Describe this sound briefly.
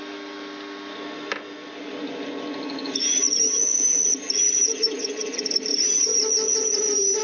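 Warco WM180 mini lathe running while a tool plunges a V-groove into a spinning metal pulley: a steady drive whine with a high-pitched cutting squeal on top.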